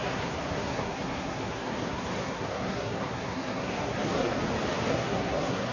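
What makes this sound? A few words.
ocean waves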